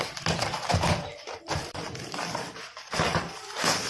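Handling noise from a cardboard retail box being opened and a bubble-wrapped selfie stick being pulled out: irregular rustling and crinkling of plastic wrap and scraping of cardboard, louder in two patches, near the start and again near the end.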